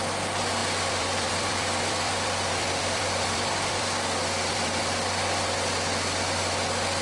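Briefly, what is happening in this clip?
Homemade replica bicycle engine running steadily at an unchanging speed without its cooling fan and shroud, kept going by fuel fed by hand from a bottle.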